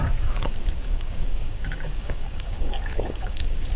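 Underwater noise as picked up by a camera in a waterproof housing while the diver hauls in a speared fish: a steady low rush of water moving against the housing, with a few sharp clicks and knocks, one about half a second in and another near the end.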